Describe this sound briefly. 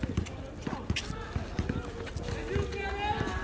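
Players running on an outdoor asphalt basketball court: irregular sneaker footfalls and scuffs with occasional thumps of the ball on the court.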